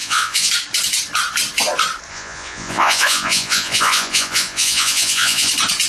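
Corgi barking rapidly in a long string of short, sharp, high yaps, several a second, with a brief break a little over two seconds in.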